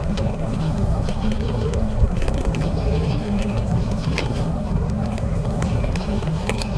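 Grey squirrel nibbling a peanut, with small scattered chewing clicks, over a steady machine hum.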